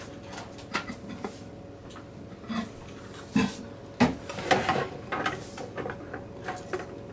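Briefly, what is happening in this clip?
Kitchen clatter: scattered knocks and clinks of pots, dishes and utensils being handled and set down.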